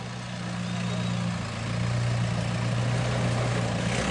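Jeep Wrangler's engine running steadily at low revs as the vehicle crawls over rocks. The engine's note grows a little louder about two seconds in and shifts briefly near the end.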